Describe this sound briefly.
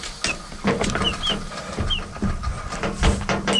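A young chick peeping.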